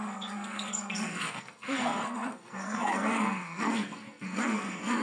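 Play growling from dogs in a game of tug-of-war. It is one long steady growl at first, then after a short break a run of shorter growls that rise and fall in pitch.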